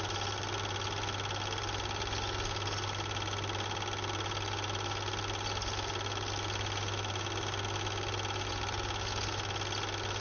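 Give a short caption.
Steady mechanical hum and whir with a constant low drone and hiss, unchanging across the picture cuts: running noise from the transfer of the silent Super 8 film, not sound from the railway scene.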